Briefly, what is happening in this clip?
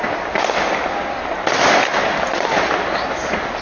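New Year fireworks display.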